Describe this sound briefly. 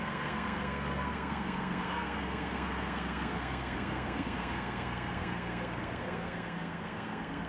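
Class 220 Voyager diesel-electric train pulling away, its underfloor diesel engines humming low under steady wheel and running noise.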